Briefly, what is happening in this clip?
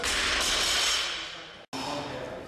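Barbell with bumper plates being lifted and handled, with knocks and a metallic ring from the bar and plates.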